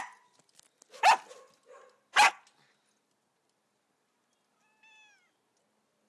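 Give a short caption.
Dog and cat at play.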